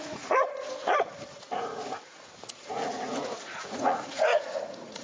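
Dogs barking in play while they tussle over a stick: a string of short barks, the loudest about half a second in, a second in, and four and a half seconds in, with quieter barks between them.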